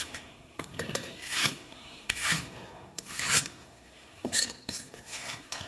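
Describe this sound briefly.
A gas stove burner being switched on.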